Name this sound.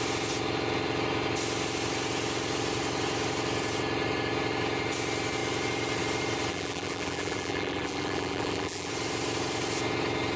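spray gun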